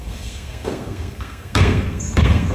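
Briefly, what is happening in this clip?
Basketball bouncing on a wooden gym floor: about five irregular thuds that echo around the hall, with a few short high squeaks of sneakers on the court between them.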